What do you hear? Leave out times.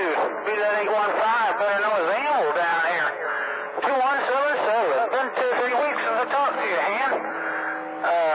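CB radio receiving skip on channel 28: several distant stations talking over one another through the receiver's speaker, hard to make out.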